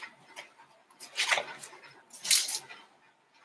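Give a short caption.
Irregular clicks, taps and rustles of trading cards and card packaging being handled on a desk.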